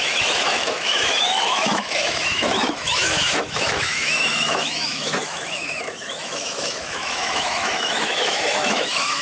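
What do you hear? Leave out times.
Radio-controlled UTV trucks racing together on a dirt track, their motors whining up and down in pitch as they speed up and slow down. Several sharp knocks come through as trucks land jumps and bump each other.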